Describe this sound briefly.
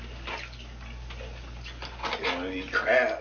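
Mouth sounds of people eating seafood boil: wet chewing and smacking in short clicks.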